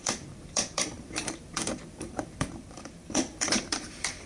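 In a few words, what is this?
plastic parts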